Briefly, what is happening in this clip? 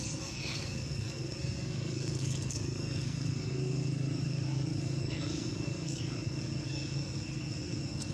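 Steady outdoor background of a low hum and a continuous high whine.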